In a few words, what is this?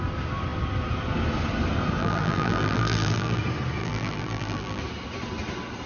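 freight train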